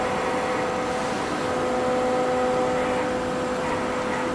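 CNC knee mill humming steadily with several steady tones while its Z axis is jogged slowly down. A lower tone joins about one and a half seconds in and fades near the end.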